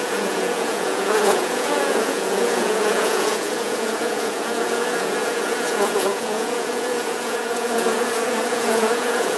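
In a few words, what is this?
bee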